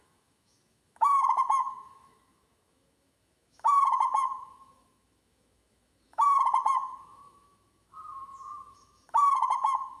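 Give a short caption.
Zebra dove (perkutut) singing.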